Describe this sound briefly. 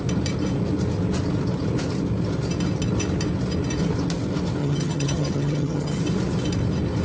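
Steady low drone of commercial kitchen machinery, with occasional light clicks.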